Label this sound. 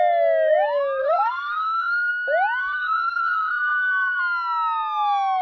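police siren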